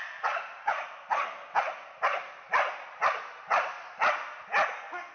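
A young Belgian Malinois barking in a steady series of about eleven barks, roughly two a second, stopping shortly before the end. These are agitation barks at a decoy in a bite suit during bitework training.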